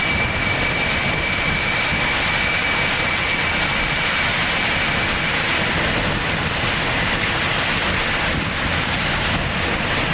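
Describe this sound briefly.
Hurricane winds blowing hard and steadily, with rain in the gusts and wind buffeting the microphone.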